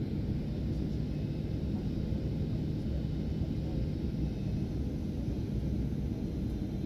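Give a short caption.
Jet airliner cabin noise on final approach: a steady, deep rush of engine and airflow noise, with a faint high whine over the first two-thirds or so.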